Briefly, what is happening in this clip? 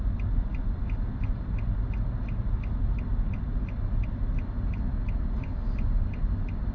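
Even, regular ticking that keeps going without a break, over the low steady rumble inside a car waiting at a traffic light.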